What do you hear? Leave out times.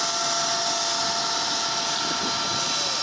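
Kubota M135X tractor's diesel engine running steadily under load as it pulls a seven-shank subsoiler through dry ground.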